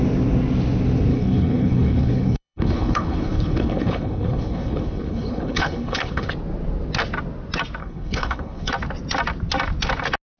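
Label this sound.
loom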